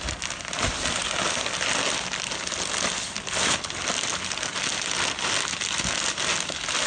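Plastic potting-mix bag crinkling and rustling as it is handled and emptied into a wheelbarrow, with the mix spilling out; irregular crackles throughout and one sharper, louder crackle a little before the midpoint.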